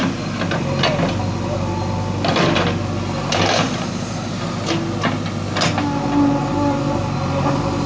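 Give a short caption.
JCB 3DX backhoe loader's diesel engine running steadily while it works.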